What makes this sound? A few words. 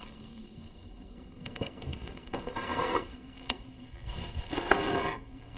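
pouring liquid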